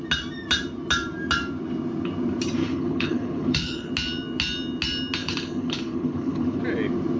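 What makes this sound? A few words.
hammer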